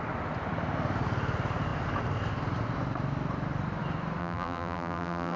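Road traffic passing: a motor vehicle's engine hum swells about half a second in and then eases off, with a faint click about two and a half seconds in.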